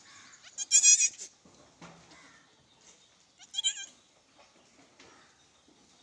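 Newborn goat kid bleating twice, high-pitched and wavering: a longer call about half a second in and a shorter one about three and a half seconds in.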